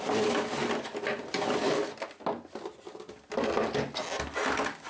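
A cardboard box being opened and a clear plastic blister tray slid out and handled: rustling, scraping and crinkly plastic clicks, loudest around four seconds in.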